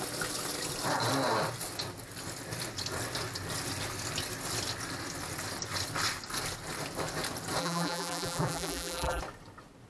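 Kitchen tap water running and splashing onto baby king oyster mushrooms in a plastic colander over a stainless steel sink as the colander is swirled under the stream. The flow grows louder twice and stops near the end.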